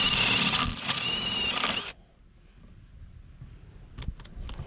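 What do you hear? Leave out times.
Cordless drill with a spade bit boring into stacked pressure-treated lumber. The motor whine wavers as the bit loads in the wood.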